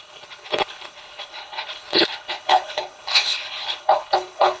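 Metal loaf tin being tapped and turned in the hands to spread flour over its greased inside: a run of light, irregular taps, faint at first and louder from about halfway through, some with a short metallic ring.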